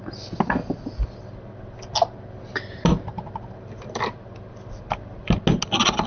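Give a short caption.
Small clicks and knocks of tools and parts being handled on a workbench.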